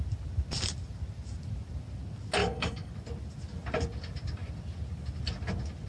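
Metal clicks and clanks of a small cylindrical camp wood stove being handled as its legs are folded out and it is set down on them, with one sharp clank about two and a half seconds in, the loudest, over a steady low rumble.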